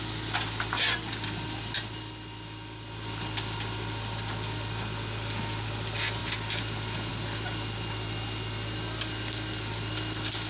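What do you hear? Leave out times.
JCB 3DX backhoe loader's diesel engine running steadily under hydraulic work, easing off briefly a few times, with occasional sharp knocks and clatters as dirt and stones from the backhoe bucket drop into the steel body of a tipper truck.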